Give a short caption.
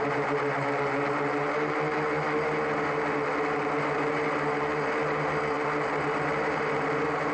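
Octocopter's eight electric motors and propellers running in flight: a steady, many-toned buzzing hum whose pitch wavers slightly up and down.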